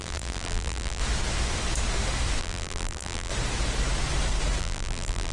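Computer mouse clicking now and then, about six light clicks spread over a few seconds, over a steady low hum and hiss.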